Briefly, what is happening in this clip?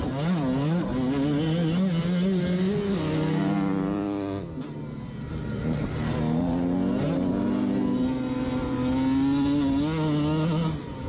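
Dirt bike engine under way, pulling and easing off, its pitch rising and falling as the rider works the throttle. The sound dips briefly a few times.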